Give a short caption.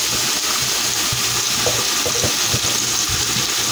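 Marinated chicken drumsticks hitting a hot pot of fried onions and spices and frying.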